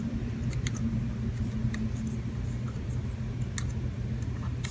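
A few faint, scattered clicks of a thin metal pick touching the keyboard's circuit board as solder flux is dabbed onto a switch's solder joints ahead of desoldering, over a steady low hum.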